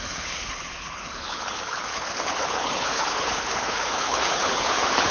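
Muddy water rushing and splashing around the tyres of a Jeep Wrangler JL as it drives slowly through a flooded trail, a steady wash of water that grows louder.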